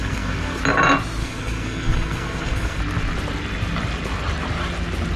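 Tomato and onion sauce simmering and sizzling in a frying pan while a utensil stirs it, with a short ringing clink of the utensil about half a second in.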